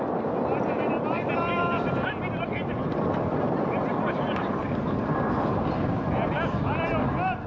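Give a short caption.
Steady rushing of wind on an outdoor microphone at a football pitch.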